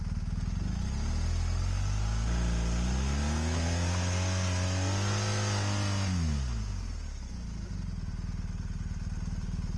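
BMW GS adventure motorcycle engine idling, then revved up for a few seconds, held high and let back down to idle as the bike is ridden out of a deep muddy rut.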